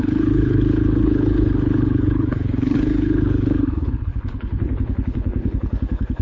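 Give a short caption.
Single-cylinder four-stroke dirt bike engine running at a steady trail pace.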